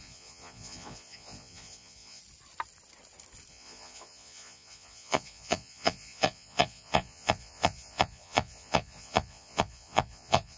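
Hatchet chopping into a wooden board: about halfway through, a fast, even run of about sixteen sharp blows, roughly three a second, after a few light taps and handling sounds.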